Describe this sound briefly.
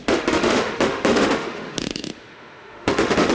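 Geisha 1666 Airforce Display Box, a double compound firework cake, firing: rapid volleys of sharp launch shots and bursting bangs, with a few stretches of dense continuous noise in between.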